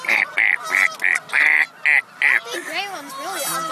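A flock of geese honking: a quick run of loud honks, about three a second, that stops about two and a half seconds in, followed by softer, lower wavering calls.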